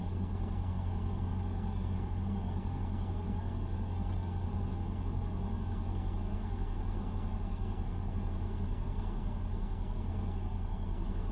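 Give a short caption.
Cessna 172's piston engine and propeller droning steadily, heard inside the cockpit during approach and landing.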